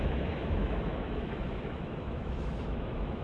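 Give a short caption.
Wind and surf.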